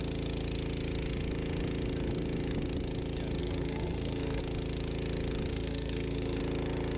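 An engine running steadily at an even pitch, with no change in speed.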